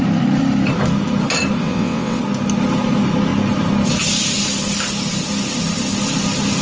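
A steady low hum with a sharp tap about a second in; then, nearly four seconds in, a steak laid into a hot cast-iron skillet of oil and garlic starts sizzling and keeps on sizzling.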